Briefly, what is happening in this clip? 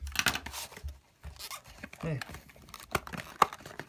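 Packaging of a Pokémon booster box being torn and crinkled as the box is unwrapped and opened.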